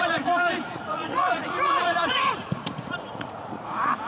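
Men's voices shouting across an open football pitch during play, loudest in the first half, with one sharp thump about two and three-quarter seconds in.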